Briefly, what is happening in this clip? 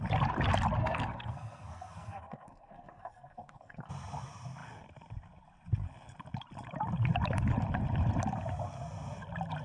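Scuba diver breathing underwater through a regulator.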